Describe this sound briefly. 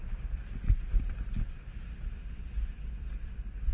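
Alpine coaster sled running fast down its steel rail track: a steady low rumble of the wheels on the rails, with wind buffeting the microphone and a few sharp knocks along the way.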